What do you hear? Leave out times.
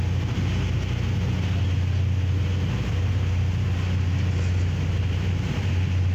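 Lomprayah high-speed ferry's engines running at cruising speed, a loud, steady low drone, with the rush of the churning wake and wind on the microphone.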